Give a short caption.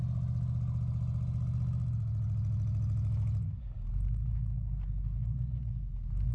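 The 6x6 Badger off-road truck's engine running under load as it climbs a steep sand slope. Its pitch steps up and down several times.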